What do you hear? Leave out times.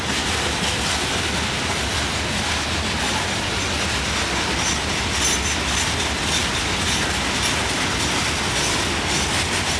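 Freight train cars rolling past close by: a steady rumble of steel wheels on the rails, with many quick clicks over it.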